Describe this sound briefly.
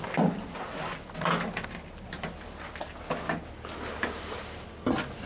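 Irregular knocks and clunks of a person moving through a locomotive's cramped interior: footsteps and bumps against fittings.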